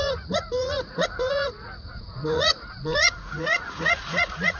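Canada geese honking: a run of loud, separate honks, then from about three seconds in a quicker, fainter series of honks at roughly four or five a second.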